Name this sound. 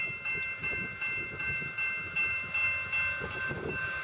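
level crossing bell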